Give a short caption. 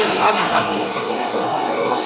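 A motor or machine running with a steady, even hum.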